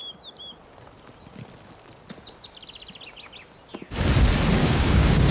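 Small birds chirping faintly: a few short chirps at the start and a quick trill around the middle. About three and a half seconds in, a loud, steady outdoor rushing noise cuts in abruptly and becomes the loudest sound.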